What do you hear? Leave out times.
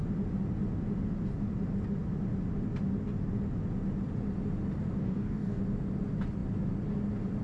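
Steady cabin noise of a Boeing 787-9 in flight, heard at a window seat: engine and airflow noise with a low, even hum.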